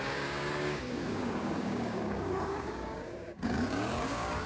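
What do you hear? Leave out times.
Firematic racing cart's engine revving hard as it accelerates down the track.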